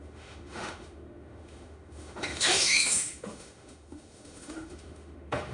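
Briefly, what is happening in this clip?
Cardboard box and its packing rustling and scraping as a boxed embroidery machine is worked loose and pulled out by hand. It comes in a few short handling noises.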